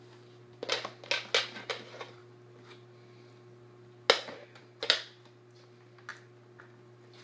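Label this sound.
plastic packaging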